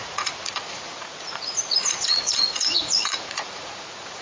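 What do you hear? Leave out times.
Ratchet wrench clicking in short bursts and single clicks as the lug nuts on a Jeep Cherokee's wheel are worked, with a bird trilling now and then over outdoor hiss.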